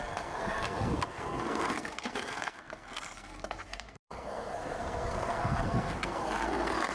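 Skateboard wheels rolling over a smooth plaza surface, with several sharp clacks of the board hitting down. The sound cuts out abruptly twice, at edits in the footage.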